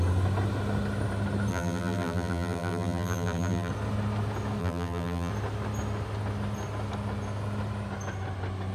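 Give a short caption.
Caterpillar D6R XL bulldozer's diesel engine working hard at a steady high speed.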